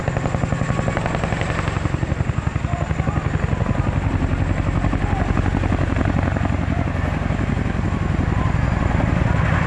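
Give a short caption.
CH-47J Chinook tandem-rotor helicopter lifting off and hovering low: a rapid, steady beat from its rotor blades over the sound of its twin turboshaft engines, with a high, steady whine.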